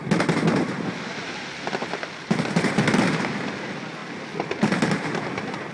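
Aerial fireworks shells going off in volleys of sharp bangs and crackles, about every two seconds, each volley trailing off in a rolling rumble.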